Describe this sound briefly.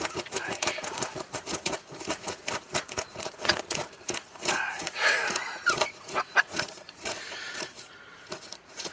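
A burst of rapid rustling, flapping and scuffling right after a bow shot.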